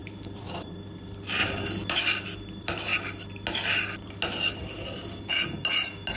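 Metal cutlery, first a fork and then a spoon, clinking and scraping against a plate as it picks up soft cake and scrapes up the leftover cream. The sharp clinks and scrapes start about one and a half seconds in and come several times.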